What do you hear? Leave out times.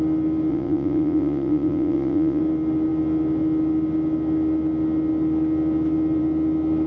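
Steady in-flight cabin drone of a Boeing 737-800 heard from a window seat beside the wing: the hum of its CFM56-7B turbofan engines, with a strong constant tone over the rush of air, unchanging throughout.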